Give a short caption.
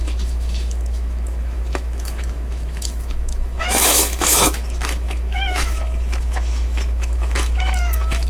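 Close-up eating sounds of cold naengmyeon noodles (yeolmu naengmyeon): wet chewing and mouth clicks.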